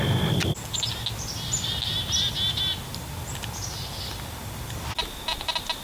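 A small songbird calling: scattered high chirps from about half a second in, then a quick run of repeated notes around one and a half to two and a half seconds in. Before the birdsong, a low rumble and a thin steady high tone stop with a click about half a second in.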